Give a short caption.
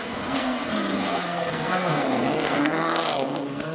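Ford Fiesta World Rally Car's turbocharged four-cylinder engine at full attack through a hairpin, the pitch rising and falling as the driver brakes, changes gear and accelerates away.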